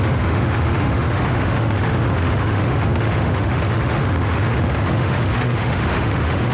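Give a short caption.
Harsh noise wall: a dense, unchanging mass of distorted noise, heaviest in a deep low rumble, with no rhythm, pitch or breaks.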